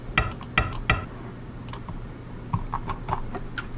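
Scattered light clicks at a computer, used to step through the moves of a game record: a few in the first second, then a quicker run near the end, over a faint steady low hum.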